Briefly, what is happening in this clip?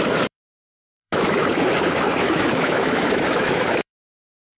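Shallow rocky stream flowing over and between stones, a steady wash of running water.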